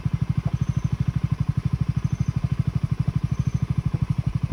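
KTM Duke 200's single-cylinder four-stroke engine idling faintly, an even low throb of about twelve beats a second.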